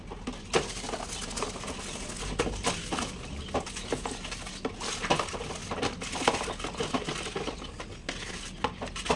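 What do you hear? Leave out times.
A plastic Lasko fan blade being hand-washed in a plastic tub of water: irregular splashing, sloshing and rubbing, with light clicks and knocks of the plastic.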